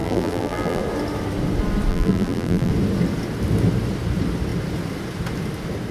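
Steady rain with thunder rumbling; the low rumble swells around the middle and eases off near the end.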